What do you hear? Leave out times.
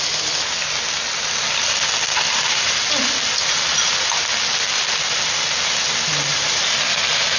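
Beef, carrots, cabbage and morning glory sizzling on a hot tabletop barbecue griddle pan: a steady high hiss.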